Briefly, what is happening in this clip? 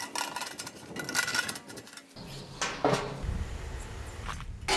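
Metal parts of a portable smokeless fire-pit stove clinking and knocking as they are handled and fitted together: a series of separate, irregular clanks.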